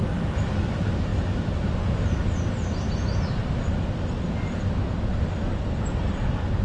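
Steady low rumble of a bicycle rolling along a paved path, picked up by a GoPro. Between about one and a half and three seconds in, a bird gives a quick run of high, falling chirps.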